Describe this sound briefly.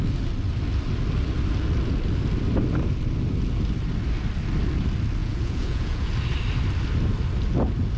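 Wind buffeting a GoPro action camera's microphone on a moving road bike, a steady heavy rumble.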